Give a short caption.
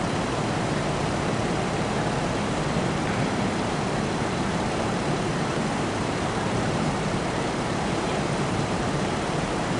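Steady, even rushing noise that never changes in loudness, with no separate knocks or footfalls standing out.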